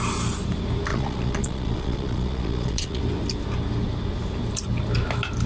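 Cooked crab being pulled apart and picked by hand: small cracks, clicks and wet squishes of shell and meat, coming thicker near the end, over a steady low background hum.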